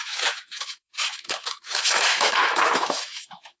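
Paper pages of a softcover piano lesson book being turned by hand: rustling and crackling, loudest about two to three seconds in.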